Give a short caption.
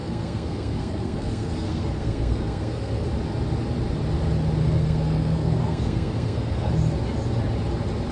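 Interior of a New Flyer XDE40 diesel-electric hybrid bus under way: steady low drivetrain rumble and road noise.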